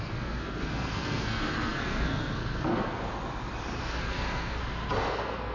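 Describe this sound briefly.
Electric RC car, battery-powered, running laps around an indoor go-kart track: a steady drone of motor and tyre noise over a constant low hum in the hall.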